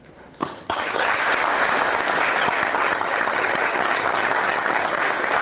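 Audience applause that breaks out suddenly about half a second in, after a brief hush as the choir's last note dies away, then carries on steadily.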